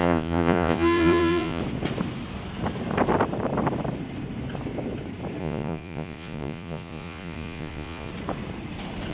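Road noise and wind from a moving vehicle in traffic. A vehicle horn honks once for about half a second, about a second in, and gives another short honk at the very end.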